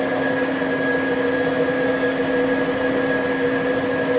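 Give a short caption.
Ferry machinery running: a steady loud rumble and hiss.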